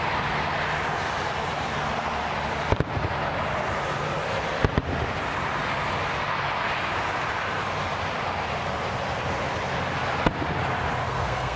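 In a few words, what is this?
fireworks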